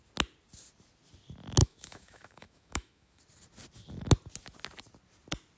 Sound effects > Objects / House appliances
Household objects for sound recognition game